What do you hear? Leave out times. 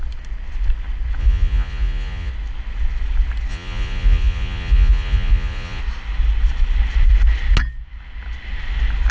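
Mountain bike rolling fast down a dirt trail: wind buffets the camera microphone with a low rumble over the rattle and hiss of tyres on dirt and dry leaves.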